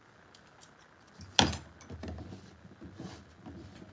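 Small clicks and taps of hobby tools and plastic kit parts being handled on a workbench, with one sharp click about one and a half seconds in.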